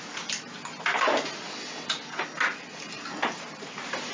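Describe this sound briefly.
Scattered light clinks and taps of plates and a spoon against a wooden tabletop while slices of cheesecake are picked up and eaten by hand.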